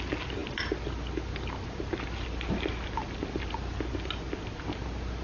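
Close-miked eating of cooked cabbage: faint chewing and mouth sounds with small scattered clicks, and one sharper click about a second in.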